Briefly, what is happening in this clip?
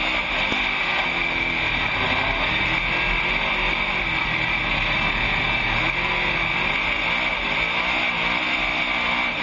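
Dirt late model's racing V8 engine at full throttle, heard from inside the cockpit with wind noise.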